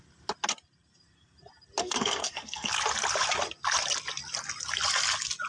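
Shallow water being splashed and stirred by hands: two short splashes just after the start, then from about two seconds in a busy run of splashing, sloshing and trickling water that goes on for several seconds.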